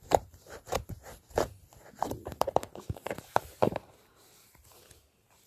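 A hand squeezing and poking sticky white homemade slime in a plastic tub: a run of small sharp clicks and pops. It goes nearly quiet about four seconds in, then starts again just before the end.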